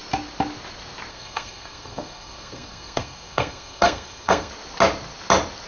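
A blade chopping into wood: a few light taps, then five hard, sharp chops about half a second apart in the last two seconds.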